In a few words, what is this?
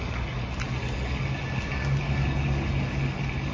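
background rumble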